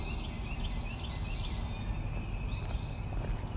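Outdoor ambience over forested hills: small birds chirp in short repeated calls over a steady low rumble.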